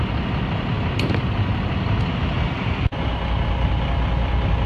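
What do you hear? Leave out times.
Heavy fire-truck diesel engines running at idle, a steady low rumble.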